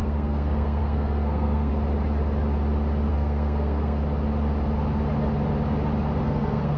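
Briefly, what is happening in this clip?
Cessna light aircraft's engine and propeller droning steadily inside the cabin, a loud low hum with a few steady tones.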